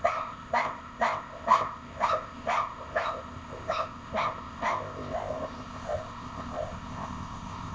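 A dog barking about twice a second, a dozen or so barks that grow fainter and stop about six and a half seconds in. Underneath, the steadily rising sound of an approaching freight train: a Croatian Railways (HŽ) class 2062 diesel locomotive hauling Eas open wagons.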